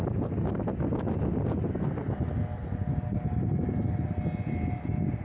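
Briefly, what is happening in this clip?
Strong wind buffeting the camera's microphone in uneven gusts, a heavy low rumble.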